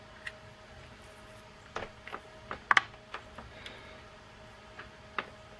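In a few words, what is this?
fishing reel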